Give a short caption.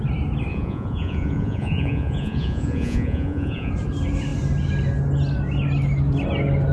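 Small birds chirping repeatedly.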